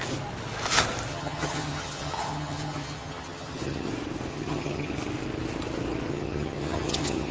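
Handheld-camera handling and footsteps on dry ground and brush, with a few sharp clicks and a faint steady hum coming in about halfway through.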